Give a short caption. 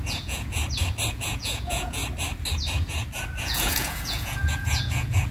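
Rustling and wing-flapping of an adult coucal moving at its nest of dry bamboo leaves.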